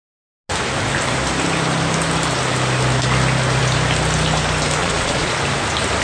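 Rain falling steadily, an even hiss with scattered drop ticks, starting suddenly about half a second in.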